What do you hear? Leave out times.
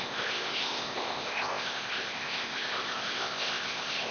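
Heavy rain mixed with small hailstones pelting a concrete pavement and tiled doorstep: a steady, dense hiss.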